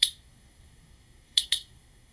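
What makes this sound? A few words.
clicker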